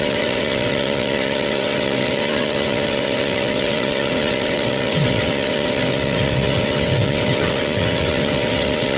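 Steady electrical hum of aquarium equipment, with a thin high whine over it. There is a short click about halfway through and a few soft low bumps a little later.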